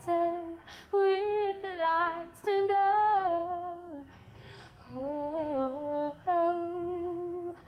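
A young woman singing a cappella in slow, held phrases that waver in pitch, with short gaps between them. The phrases in the second half are lower and softer.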